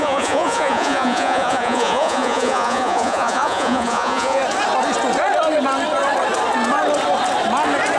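A protest crowd, many voices talking and shouting over one another in a steady, loud hubbub with no single voice standing out.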